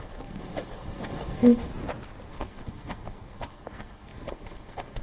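A person chewing a mouthful of rice and stir-fried water spinach, close to the microphone, with many small wet mouth clicks and smacks over a low steady rumble. About one and a half seconds in there is a brief low hum, the loudest moment.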